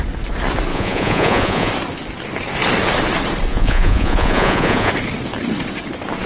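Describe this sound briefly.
Skis scraping over chopped-up piste snow in swells that come and go turn by turn, with gusts of wind buffeting the microphone.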